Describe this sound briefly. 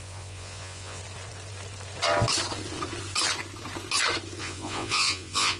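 Tempe and long-bean stir-fry being stirred in a pan.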